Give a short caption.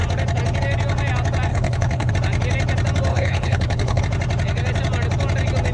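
A motorboat engine runs steadily as a low drone.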